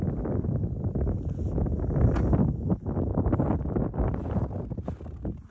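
Wind buffeting the microphone: a loud, steady, low rumble that drops away near the end.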